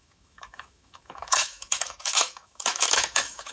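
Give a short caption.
Handling noise from two toy Power Morpher replicas, one die-cast metal and one plastic, turned over in the hands: a few faint clicks.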